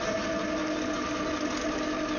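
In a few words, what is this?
lathe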